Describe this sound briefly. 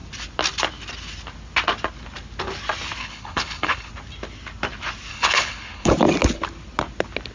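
Hockey stick blade clacking and scraping on a plastic shooting pad as pucks are handled and shot: scattered sharp clacks.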